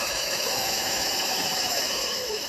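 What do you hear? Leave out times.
Gluons fully automatic coffee machine heating and dispensing milk for a hot cappuccino, with a steady pump hum and liquid hiss.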